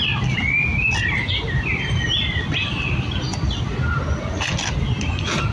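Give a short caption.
Songbirds singing and chirping, faint.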